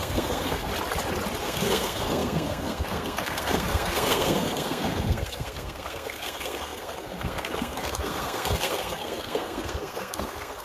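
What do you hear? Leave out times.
Running water, a continuous rush with uneven swells and small splashes.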